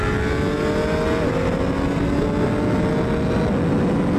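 Triumph Daytona Moto2 765 race bike's three-cylinder engine pulling hard on track, its pitch climbing steadily and dropping back at upshifts about one and a half and three and a half seconds in, with loud wind rush on the onboard microphone.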